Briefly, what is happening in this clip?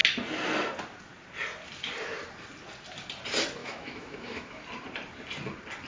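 A person eating close to the microphone: irregular wet chewing, bites and mouth sounds, with a few sharper crunchy onsets.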